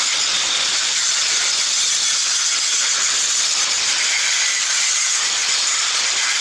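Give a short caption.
An angle grinder fitted with a 60-grit sanding disc runs steadily along the moulded edge of a granite strip, giving a steady whine over grinding noise.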